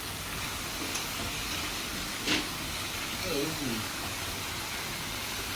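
Steady outdoor hiss with a single sharp click about two and a half seconds in, and a brief low voice sound about a second later.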